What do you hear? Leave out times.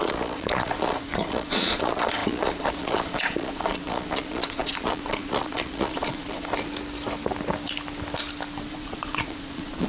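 Close-miked biting and chewing of a cream-filled choux pastry ring.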